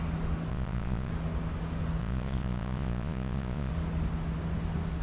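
Steady mechanical hum: a low, even drone with a constant hiss over it.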